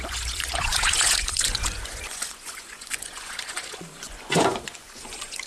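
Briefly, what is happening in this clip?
Raw fish pieces being squeezed and rubbed by hand in a steel bowl: wet squelching and dribbling liquid, with a few sharp splats and clinks along the way.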